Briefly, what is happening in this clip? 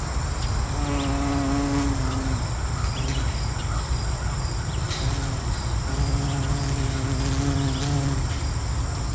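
Steady outdoor insect chorus, a continuous high-pitched trill.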